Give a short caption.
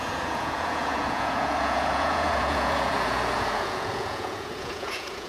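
Mercedes GLB 220d's two-litre four-cylinder diesel and tyres as the SUV drives past.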